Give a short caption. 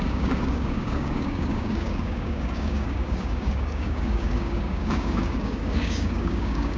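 City street traffic.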